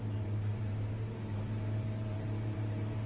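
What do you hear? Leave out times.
New Holland RG140B motor grader's diesel engine running steadily: a constant low drone, with fainter higher tones wavering on top.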